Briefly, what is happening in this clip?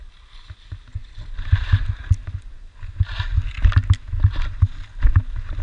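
Skis hissing and scraping over spring snow in swells.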